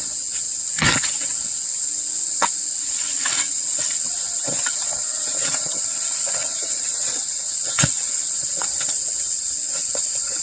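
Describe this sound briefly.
Steady high-pitched insect chorus.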